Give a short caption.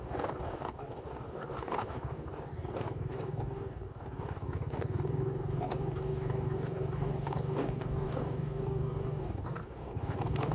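Small step-through motorcycle engine running under way on a rough dirt road, its drone swelling and easing several times with the throttle.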